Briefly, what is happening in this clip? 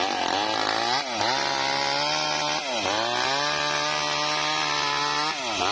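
Two-stroke chainsaw cutting wood.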